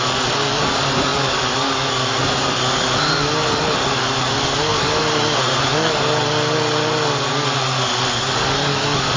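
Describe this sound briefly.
Syma X8C quadcopter's electric motors and propellers whining steadily in flight, recorded close by its onboard camera; the pitch wavers slightly as the throttle shifts.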